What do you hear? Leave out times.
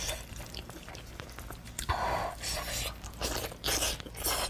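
Close-miked eating: biting into, tearing and chewing pig's trotter, with irregularly spaced sharp bites and wet mouth noises.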